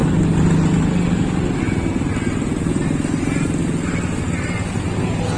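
Motorcycle engine running at low speed, a steady hum that eases slightly after about a second and a half, with faint voices in the background.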